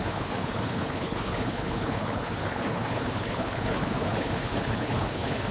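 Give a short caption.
Steady rush of water spray from fire engine hose streams coming down onto the wet road, over the steady hum of the engines pumping.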